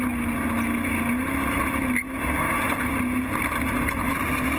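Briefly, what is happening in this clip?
Desert race truck's engine running hard at a steady high pitch, heard from a camera mounted on the hood, with frequent knocks and rattles from the rough dirt track.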